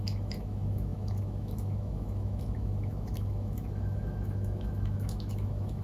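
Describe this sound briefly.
A maltipoo puppy eating from a bowl: scattered small crunches and chewing clicks, over a steady low hum.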